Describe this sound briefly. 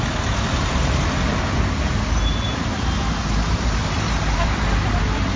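Busy city street traffic: car and truck engines and tyres passing.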